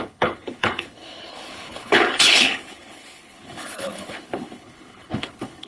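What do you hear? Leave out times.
Metal spoon, glass jar and ceramic mug clinking and knocking on a kitchen counter as instant coffee is spooned out.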